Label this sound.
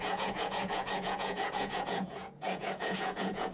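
rasp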